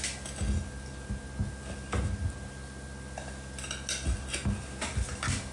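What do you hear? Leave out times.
A knife and a cake server tapping and scraping against a ceramic tart dish: scattered short clicks and soft knocks as a slice of soft, moist tart is cut free and worked out of the dish.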